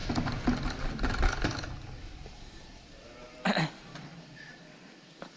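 Feed (küspe) poured from a plastic bucket into a metal sheep trough, a dense rattle and rustle for about two seconds that then dies down to light handling noise. A brief call sounds about three and a half seconds in.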